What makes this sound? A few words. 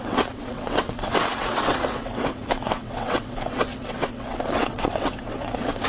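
freezer frost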